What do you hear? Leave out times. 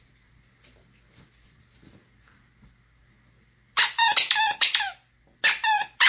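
A plush squeaky toy being bitten by a dog.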